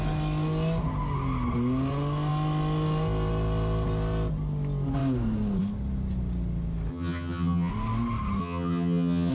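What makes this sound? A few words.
drift car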